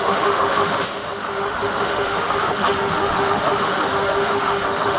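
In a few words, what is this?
diesel engine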